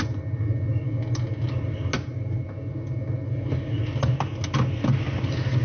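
Scattered sharp clicks as a metal pick pushes back the plastic retaining latches of a Dell Inspiron N5050 laptop keyboard, to release it. The clicks come most often near the end, over a steady low hum.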